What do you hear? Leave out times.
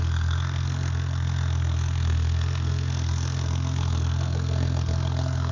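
Porsche 993 Turbo's twin-turbo air-cooled flat-six idling steadily through a hand-built Brooke Inconel 625 turbo-back crossover exhaust with high-flow catalytic converters.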